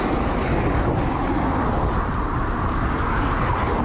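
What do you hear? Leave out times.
Steady wind rush and tyre noise from a road bike being ridden along a roadside path and onto the road, with a deep low rumble of wind on the microphone.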